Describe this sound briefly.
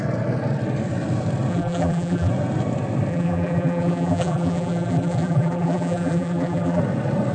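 Steady whirring hum of a Traeger pellet grill's fan and fire running at high heat, heard through the open lid.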